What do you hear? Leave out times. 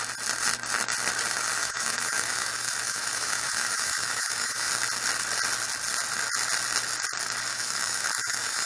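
Wire-feed welder arc crackling steadily as it runs a weld bead on steel tubing, over a steady low electrical hum.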